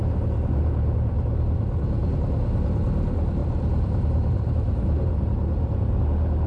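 Cessna 172's piston engine and propeller running steadily on the ground after landing, a constant low drone heard from inside the cockpit.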